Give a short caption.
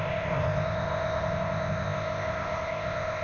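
Massey Ferguson 385 tractor's diesel engine running hard and labouring under the load of an overloaded trolley.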